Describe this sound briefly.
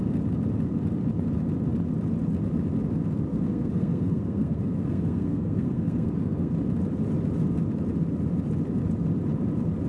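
Airbus A321-200 jet airliner heard from inside the cabin during the takeoff roll and lift-off: a steady, loud low rumble of engine and airflow noise with a faint, even whine above it.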